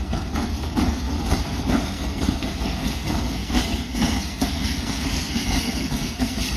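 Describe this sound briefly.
Air horn of a pair of GE U20C1/UB20C diesel-electric locomotives sounding a chord.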